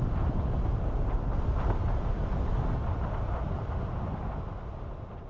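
Car driving on a paved road, heard from inside the cabin: a steady low rumble of road and engine noise that fades out near the end.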